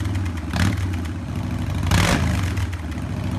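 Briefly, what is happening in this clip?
Harley-Davidson Softail Blackline FXS V-twin through Freedom Performance Declaration Turnouts exhaust, idling with a deep, steady lope.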